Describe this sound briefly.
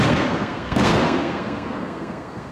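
Aerial firework shells bursting overhead.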